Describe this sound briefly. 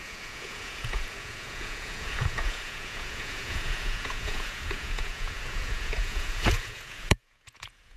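Rushing whitewater rapids splashing around a kayak as it is paddled through them, heard close up from a camera on the boater, with a heavy low rumble and a few sharp knocks.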